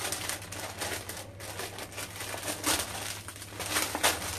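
Plastic snack packets crinkling and rustling as small packets are pulled out of a large plastic-wrapped pack, with sharper crackles about three and four seconds in.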